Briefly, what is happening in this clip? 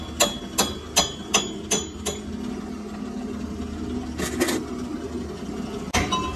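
Hammer blows on a steel workpiece held in a lathe's three-jaw chuck.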